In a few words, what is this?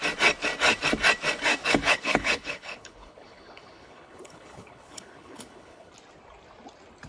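saw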